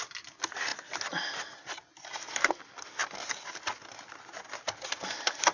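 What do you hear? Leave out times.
Cardboard toy box and its packaging being handled and worked open by hand: irregular crackling and crinkling with small clicks, pausing briefly now and then.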